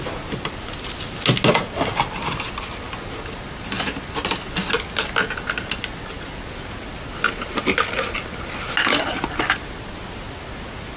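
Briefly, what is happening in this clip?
Scattered small clicks, taps and rattles of a plastic jar lid and its wire electrodes being handled and lifted out of a nickel-plating bath.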